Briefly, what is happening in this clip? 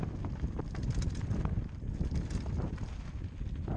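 Mountain bike descending a dry, rocky dirt trail: tyres rumbling and crunching over dirt and loose stones, the bike rattling over bumps, with wind buffeting the helmet-mounted microphone.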